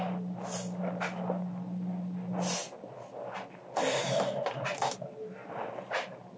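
Plastic tubing being handled: irregular rustling and scraping with a sharp click about five seconds in, over a low steady hum that cuts off about two and a half seconds in.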